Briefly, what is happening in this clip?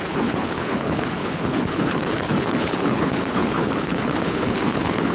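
Crackle and hiss of an old 16mm optical film soundtrack with no programme on it: a steady noisy rumble scattered with clicks and pops.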